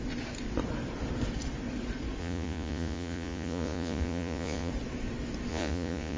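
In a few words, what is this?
LEGO bricks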